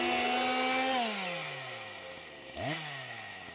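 Two-stroke chainsaw revving. It holds high throttle for about a second and a half, falls back toward idle, then is revved up again briefly and drops off.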